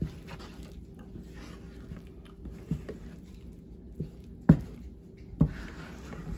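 Wooden spoon stirring a thick tomato-paste curry base in a nonstick frying pan: scattered soft knocks and scrapes of the spoon against the pan at irregular intervals, the loudest about four and a half seconds in, over a faint steady hum.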